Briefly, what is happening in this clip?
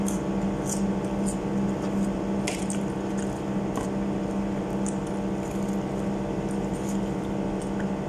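Close-up eating sounds: chewing with wet mouth smacks and many small clicks while fries and a chicken burger patty are eaten, over a steady low electrical hum.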